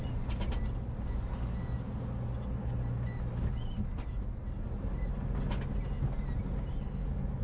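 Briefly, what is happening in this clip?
Truck's diesel engine running steadily under way, heard from inside the cab, with road rumble and a few faint clicks.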